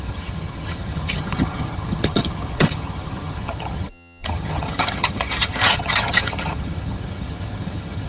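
Hand-work noises on a work mat: light scraping and a couple of sharp clicks from a thin carbon rod section being sanded by hand, then a run of crackling as a plastic blister pack of glue is handled.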